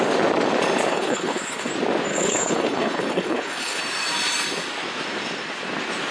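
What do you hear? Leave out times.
Freight cars (covered hoppers and tank cars) rolling past at speed: steel wheels clattering over the rail joints with repeated knocks and a steady rumble.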